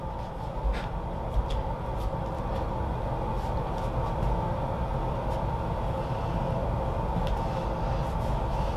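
Steady low rumble with a droning hum laid over it, and a few light clicks about a second in and near the end.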